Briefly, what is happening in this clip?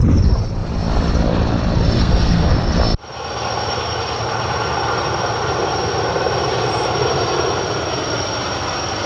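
Helicopter rotor noise mixed with wind buffeting the microphone.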